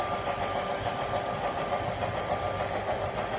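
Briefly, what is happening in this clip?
HO-scale model train, an electric locomotive hauling goods wagons, running steadily along the track: a continuous whirring hum from the small motor and the rolling wheels, with a fine rapid rattle.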